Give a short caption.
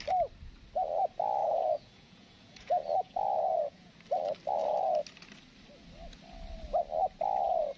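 Spotted dove cooing: about a dozen low, round coos, mostly in pairs, repeated in phrases with short gaps between them. Faint high chirps of small birds sound behind it.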